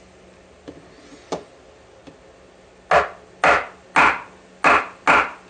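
Five sharp knocks, about two a second, of the brass TESA T80 lock cylinder rapped against the work surface to knock a stuck pin out while the lock is being taken apart. A couple of faint clicks come before them.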